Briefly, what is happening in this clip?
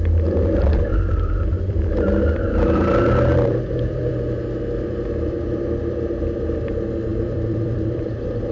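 Lotus Elise S1's mid-mounted Rover K-series four-cylinder, heard from inside the cabin, running at moderate revs down a twisty road.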